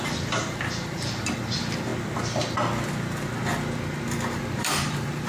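Bosch distributor's metal body clicking and knocking against the VW engine's crankcase as it is worked into its port, not yet seated: a few light taps, then two louder knocks near the end.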